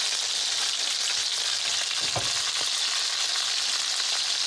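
Whole chicken searing in hot vegetable oil in a cast-iron skillet: steady sizzling with fine crackling pops.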